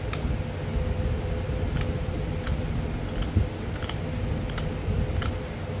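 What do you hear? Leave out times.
Tiny flakes snapping off the edge of a Florida coral arrowhead as it is pressure-flaked to put fine micro serrations on it: about a dozen small, sharp, irregularly spaced clicks over a steady low hum.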